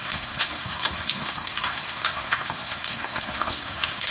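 An egg frying in a little oil in a non-stick frying pan, sizzling steadily with frequent small crackles and pops as its second side cooks.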